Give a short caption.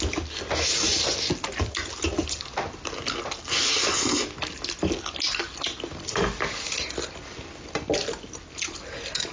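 Close-up eating sounds: wet chewing and lip smacks of people eating finger-millet dhido by hand.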